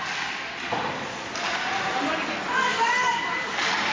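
Indistinct voices of spectators and players calling out in a large, echoing ice rink, with a sharp knock about a second in.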